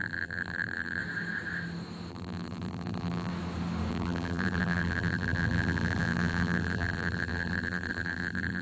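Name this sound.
frog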